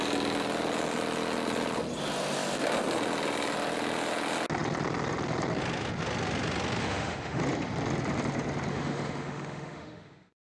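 A car engine idling steadily. The sound changes abruptly about four seconds in, as if from a cut, and fades out near the end.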